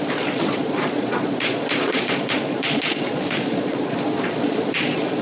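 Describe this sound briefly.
Chalk on a chalkboard as a circle and lines are drawn: a run of short, irregular taps and scratches.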